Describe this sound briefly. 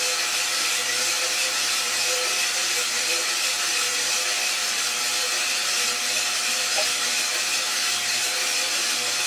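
iRoaster 600 drum coffee roaster running, its motor and fan giving a steady hum and hiss with a few held tones as pale beans tumble in the drum, no cracking heard yet.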